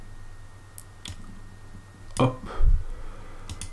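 A few faint, sharp computer mouse clicks, with a single low thump about three-quarters of the way through as the loudest sound.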